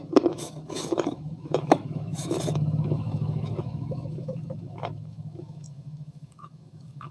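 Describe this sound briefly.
Close-miked biting and chewing of crumbly white chalk-like sticks: quick runs of crisp crunches.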